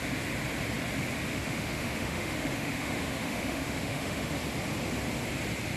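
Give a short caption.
Waterfall rushing steadily: white water pouring over a wide rock ledge in an unbroken roar.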